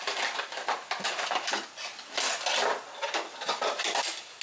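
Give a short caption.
Irregular clicks, taps and crinkling as a plastic blister pack and a small battery maintainer's cord and clamps are handled and unpacked.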